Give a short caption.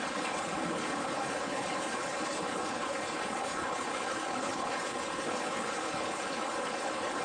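Artificial rain from an art installation falling steadily, a constant rushing of water that does not change.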